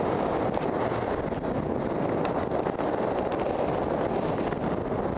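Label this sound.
wind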